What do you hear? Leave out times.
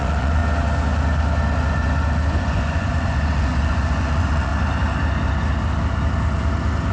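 D19E diesel locomotive's engine running with a steady low drone as it rolls slowly.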